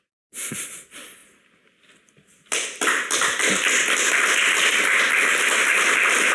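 Audience applause: a few scattered claps, then many people clapping together from about two and a half seconds in, continuing steadily.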